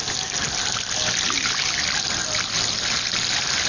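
Water sprinkling from a watering can's rose onto loose garden soil: a steady hiss of many fine streams that cuts off suddenly just before the end.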